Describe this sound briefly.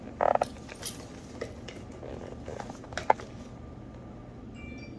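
Plastic handling noises from a bottle of rubbing alcohol and its cap.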